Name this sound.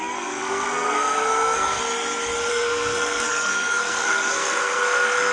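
air duster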